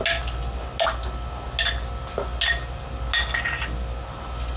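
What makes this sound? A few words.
mixing bowl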